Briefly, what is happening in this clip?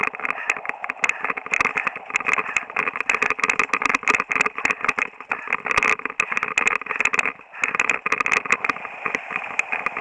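A mountain bike riding fast over a rough dirt trail, heard through a rider-mounted camera: a continuous rattling clatter with many sharp knocks from the bumps.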